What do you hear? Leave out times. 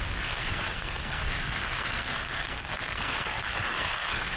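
Heavy rain pelting the fabric of a one-person single-skin tent, heard from inside, with a low, uneven rumble of gusting wind buffeting the tent.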